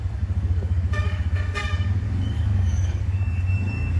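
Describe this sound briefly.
Steady low engine drone of an auto-rickshaw, heard from on board while riding in street traffic.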